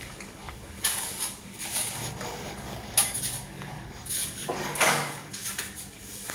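Short, scattered scrapes and knocks of a trowel working wet cement onto a plastered wall, several strokes a second or so apart, the loudest about four and a half seconds in.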